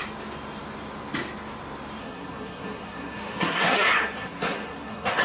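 Handling knocks and rustles of a phone and its cables at a workbench over a steady low electrical hum, the loudest knock and rustle about three and a half seconds in.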